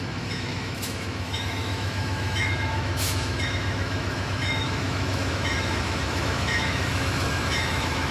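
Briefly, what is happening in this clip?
Amtrak GE Genesis diesel locomotives pulling a passenger train slowly past at close range. The engines make a steady low rumble, and the wheels click rhythmically over rail joints.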